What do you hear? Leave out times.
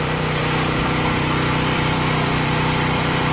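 A small engine running steadily at a constant speed, a continuous drone that does not change.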